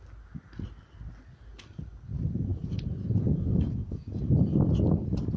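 Low, uneven rumbling and rustling noise on the microphone that comes in about one and a half seconds in and grows louder, after a few faint clicks.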